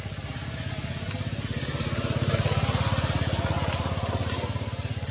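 A small engine running with a fast, even throb, growing louder to a peak about halfway through and then easing off slightly.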